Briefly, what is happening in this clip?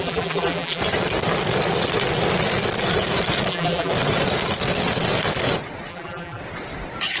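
Food sizzling in a pan on a portable gas canister stove, with a metal spoon scraping and stirring.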